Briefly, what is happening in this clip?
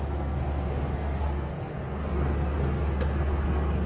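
Boeing 737-400 cabin noise in flight: a steady low drone from the CFM56 engines under a broad rush of air.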